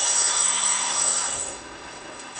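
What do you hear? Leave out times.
The small electric motor of a battery-powered pet nail grinder running with a high-pitched whine, switched on and off by twisting a bent paper clip over its switch.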